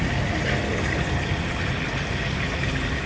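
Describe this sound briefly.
Steady background noise.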